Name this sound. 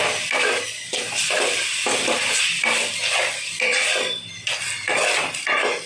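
spatula stirring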